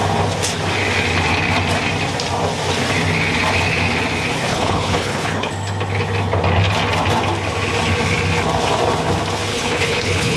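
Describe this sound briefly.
Electric concrete mixer running.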